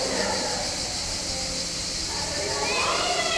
mosque Lapta Cami - children in mosque
3 August 2017, ~15:00